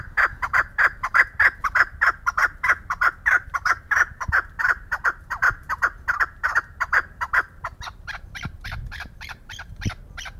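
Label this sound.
chukar partridge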